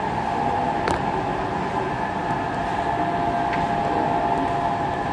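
Steady background hum and hiss with a faint steady tone running through it, and a faint click a couple of times.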